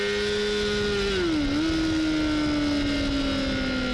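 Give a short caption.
Honda CBR600RR inline-four engine heard onboard at track speed over wind noise.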